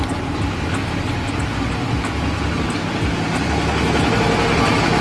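A motor vehicle's engine rumbling low and steady, growing slowly louder toward the end, as from traffic passing on the road.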